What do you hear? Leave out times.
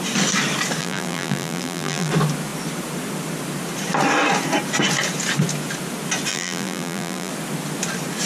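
Handheld rotary tool with a small wire wheel whining at high speed against the rusty tin box to strip paint and rust.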